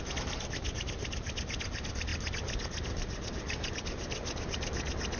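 Palms rubbed briskly back and forth against each other, a faint, fast, even swishing of skin on skin to warm the hands.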